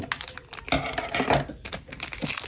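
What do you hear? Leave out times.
Foil wrapper of a Japanese Pokémon Eevee Heroes booster pack being torn open and crinkled, in irregular bursts of tearing and rustling with short pauses between.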